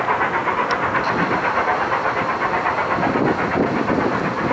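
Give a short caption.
Steam locomotive hauling a passenger train.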